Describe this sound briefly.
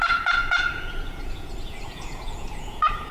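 Wild turkey gobbling.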